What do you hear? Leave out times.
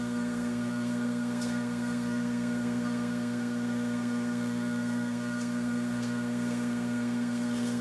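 Kenmore microwave oven running: a steady low electrical hum from its transformer and magnetron, unchanging throughout.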